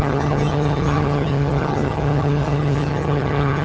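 A steady low hum runs throughout, with people talking indistinctly in the background.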